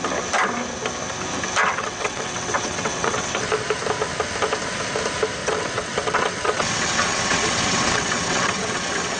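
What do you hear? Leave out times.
Plastic balls rolling and clattering through a plastic toy marble run, over the steady hum of the course's small battery motors driving the spinning bucket, escalator and flowing pool.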